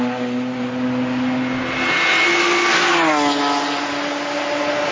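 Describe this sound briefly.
Several BMW cars driving past in turn at speed.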